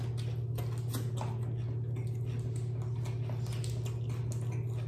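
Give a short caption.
Close-miked chewing and crunching of crispy fried chicken skin and lettuce: many short, irregular crackles over a steady low hum.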